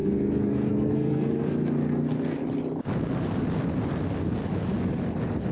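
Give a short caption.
Sport motorcycle engine pulling at speed, heard from the rider's seat with wind rushing past. Its pitch climbs slowly through each stretch as it accelerates, in several clips joined by sudden cuts.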